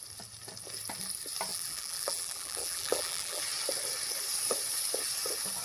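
Hot oil sizzling in an aluminium kadai as chopped tomatoes go in among frying shallots, the sizzle growing louder after about a second. A wooden spatula stirs the pan, with scattered scrapes and knocks against the metal.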